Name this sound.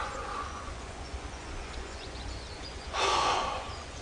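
sigh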